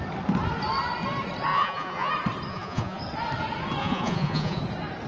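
A basketball bouncing on a hardwood gym floor during play, with players and spectators shouting and calling out throughout.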